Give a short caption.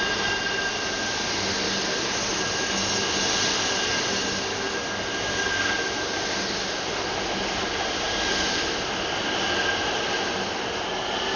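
JR East E3 series 1000 mini-shinkansen train pulling out of a station and running past: a steady electrical whine over wheel and rail noise.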